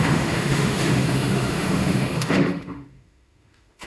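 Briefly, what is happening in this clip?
Wiśniowski sectional garage door opening under its MIDO 600 operator: the drive motor and door run steadily.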